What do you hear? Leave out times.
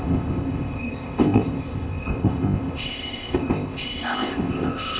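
Inside a Shizuoka Railway two-car commuter train while it runs: a steady rumble of wheels and running gear.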